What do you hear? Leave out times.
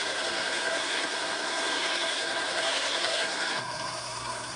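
Metal lathe running steadily with a motor and gear whine while it spins a wooden handle blank being shaped.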